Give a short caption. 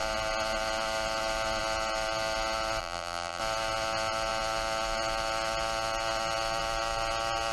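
YD100 two-stroke motorized-bicycle engine running at a steady cruising speed, a constant high buzz that holds nearly one pitch throughout.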